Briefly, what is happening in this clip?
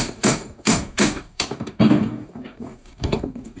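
Mallet blows on a 22k gold bangle fitted over a steel bangle mandrel, shaping the bangle. A few scattered knocks come first.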